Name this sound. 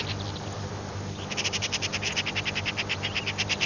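animal calls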